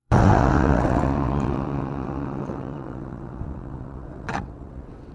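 Motor vehicle driving away, its engine hum and road noise cutting in abruptly and then fading steadily, with a sharp click about four seconds in.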